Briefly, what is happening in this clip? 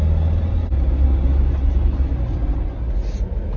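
Engine and road rumble heard from inside a car's cabin while driving slowly on a park road.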